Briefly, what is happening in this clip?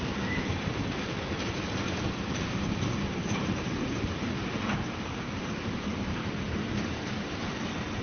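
Freight train of loaded tank wagons rolling on the rails: a steady wheel-and-rail rumble with occasional clicks over the rail joints.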